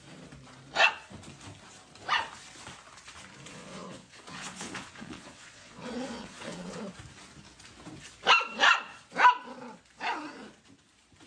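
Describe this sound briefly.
Golden retriever puppies barking in short, sharp barks, one at a time with gaps between.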